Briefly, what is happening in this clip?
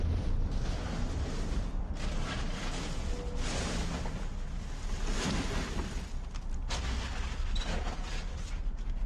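Plastic trash bags rustling and crinkling as they are pulled and shifted around in a metal dumpster.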